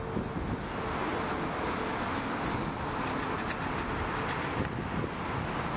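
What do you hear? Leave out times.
A Metro-North M8 electric multiple-unit train pulling into the station and slowing to a stop, with a steady loud rumble of wheels and running gear.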